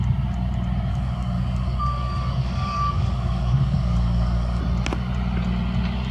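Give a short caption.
Engine of a heavy vehicle running with a steady low rumble, while a reversing alarm beeps several times in short pairs.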